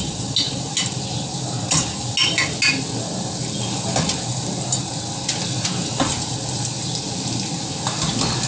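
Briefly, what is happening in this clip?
Zalabia batter frying in a pan of oil, a steady soft sizzle, the dough balls getting their first frying in only barely hot oil.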